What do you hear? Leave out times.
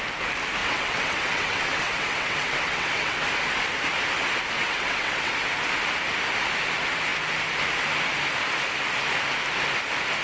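Heavy tropical downpour: rain pouring steadily onto a flooded road, an even, dense hiss that does not let up.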